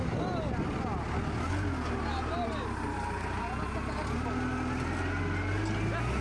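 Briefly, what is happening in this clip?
TCM 815 wheel loader's diesel engine running under working load, its pitch stepping up and down as the revs change, with a wavering whine rising and falling over it.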